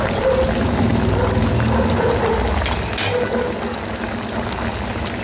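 Sabudana vadas deep-frying in hot oil in a steel kadhai, a steady sizzling and bubbling as they begin to turn golden. A single sharp click sounds about three seconds in.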